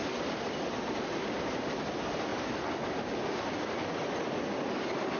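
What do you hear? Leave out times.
Freight train cars rolling steadily past at close range, steel wheels running on the rails, with a constant level throughout.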